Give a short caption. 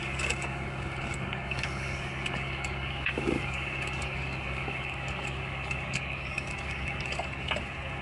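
A small boat engine idling steadily, with scattered clicks, knocks and rattles from the wire-mesh fish trap and the fish being worked out of it.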